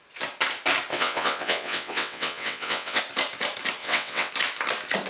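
A deck of oracle cards being shuffled by hand: a quick, slightly irregular run of papery card taps and slaps, about six a second, starting a moment in.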